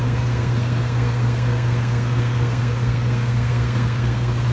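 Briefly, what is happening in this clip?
A steady low motor hum with an even hiss over it, as of an electric fan running, with a few faint ticks.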